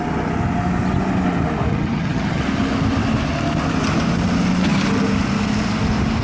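Pickup truck driving past with a steady low engine hum, over wind noise on the microphone.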